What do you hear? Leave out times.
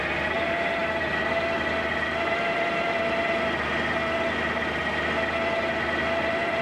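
Chevrolet 454 big-block V8 running steadily at low speed, around 1000 rpm, through open headers, with a steady high whine over the engine's low hum.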